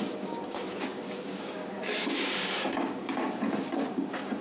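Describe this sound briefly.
Stainless steel mixer-grinder jar being set onto its plastic base and its plastic lid fitted: scattered light clicks and knocks.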